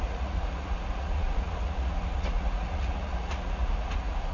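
Steady low rumble inside the cabin of a taxiing Boeing 717, from its idling rear-mounted Rolls-Royce BR715 engines and the rolling airframe. Four faint clicks come between about two and four seconds in.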